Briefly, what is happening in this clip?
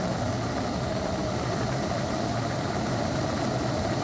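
Helicopter running steadily in flight, heard from inside the cabin: a constant, loud rotor and engine drone.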